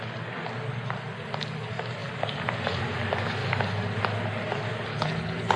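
City street sound: a steady low traffic hum with footsteps clicking irregularly on the pavement, several walkers at once.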